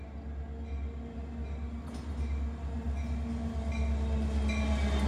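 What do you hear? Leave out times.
Metra commuter train with an MP36 diesel locomotive pulling into the station.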